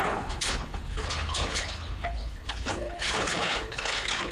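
Metal cage door and latch clattering, with a string of irregular knocks and clicks.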